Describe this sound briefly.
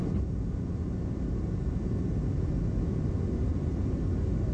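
Cabin noise of a Boeing 717 in flight, dominated by a steady low rumble from its rear-mounted Rolls-Royce BR715 turbofans and the airflow, with a faint high engine whine.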